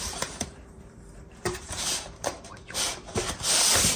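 A cardboard box being opened and handled by hand: scattered rustles, scrapes and light knocks, with a louder stretch of rubbing and scraping near the end.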